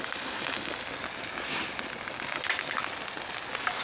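Wood campfire crackling with scattered sharp pops, several of them close together about two and a half seconds in, over a faint steady sizzle of onions frying in a pan on the embers.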